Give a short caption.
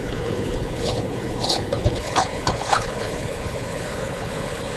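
Work at a candied sweet potato and taro food stall: a steady hum with scattered clinks and knocks of utensils.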